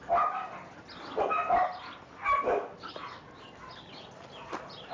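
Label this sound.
dog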